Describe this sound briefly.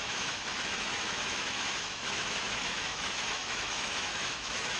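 Mine-train roller coaster running along its track: a steady, loud rumble and rattle of wheels, with wind rushing past.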